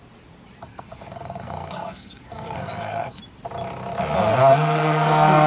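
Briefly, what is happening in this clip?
Power drill driving screws into a wooden deck frame, running in several bursts.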